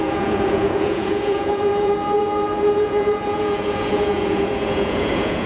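ICE electric high-speed train running past, with a steady whine of several held tones over the rumble of the wheels. The sound cuts off suddenly at the end.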